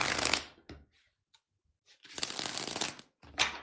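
A tarot deck being shuffled by hand: two rustling bursts about two seconds apart, then a shorter, sharper burst near the end.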